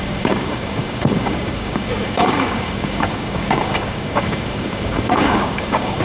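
Tennis rally on a grass court: racquets striking the ball back and forth, a string of sharp pocks roughly a second apart, with a few fainter taps between them.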